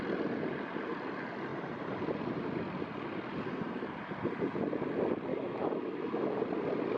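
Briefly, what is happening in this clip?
Light turbine helicopter hovering, its rotor and engine running steadily with an even chop.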